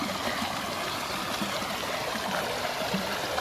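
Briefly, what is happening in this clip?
Muddy floodwater rushing and gurgling through a small drain opening under a wall, a steady rush of fast-flowing runoff.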